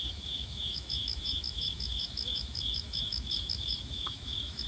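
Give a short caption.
Night-calling insects chirping: one keeps up a steady run of pulses.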